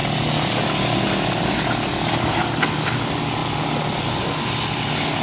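Battery-powered backpack sprayer running: a steady electric pump hum with the hiss of a fine mist from the spray wand. The spray hiss stops near the end as the wand is released.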